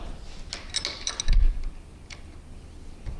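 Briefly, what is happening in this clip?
Scattered light metallic clicks and taps of a wrench working the nut that holds the valve stack on a racing shock's shaft.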